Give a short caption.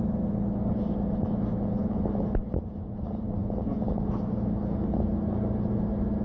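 Inside a moving city bus.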